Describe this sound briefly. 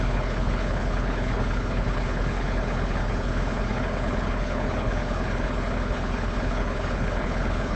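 Diesel truck engine running steadily at idle while powering the hydraulic cranes of a side-loader trailer lifting a shipping container.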